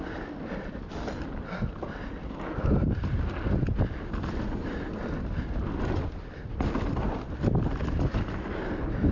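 YT mountain bike rolling fast down a dirt trail: tyres rushing over the ground, with the bike rattling and knocking over bumps and wind buffeting the microphone.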